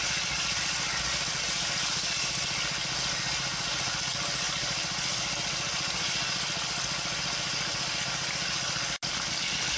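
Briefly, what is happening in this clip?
Chopped chicken pieces sizzling steadily in hot oil in a wok as a spatula stirs them.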